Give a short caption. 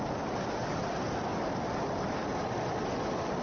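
Steady drone of an ultralight flying boat's pusher engine and propeller in flight, mixed with rushing wind.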